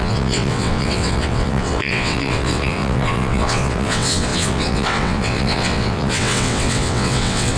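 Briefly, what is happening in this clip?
A person biting into and chewing a large burger: soft chewing and mouth sounds with a few scattered sharper clicks, over a steady low hum.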